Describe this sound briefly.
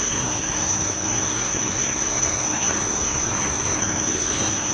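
Insects in the forest making a steady, unbroken high-pitched drone, with scattered brief clicks and rustles over it.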